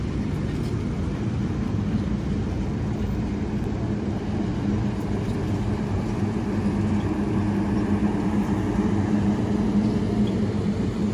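Streamlined stainless-steel passenger cars of a train rolling past close by: a steady rumble of wheels on the rails with a constant low drone underneath.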